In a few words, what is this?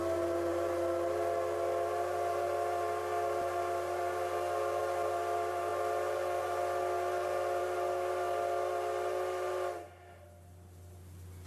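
steam whistle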